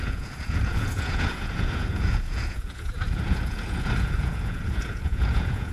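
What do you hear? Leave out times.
Wind buffeting the microphone of a handlebar-mounted action camera, an uneven low rumble that rises and falls throughout.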